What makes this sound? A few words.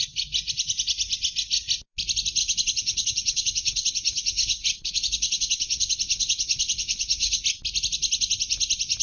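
bulbul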